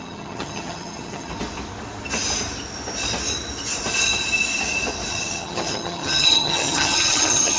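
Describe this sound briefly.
White Pass & Yukon Route narrow-gauge passenger train running on the track, heard from an open car platform: a steady rumble of wheels on rails.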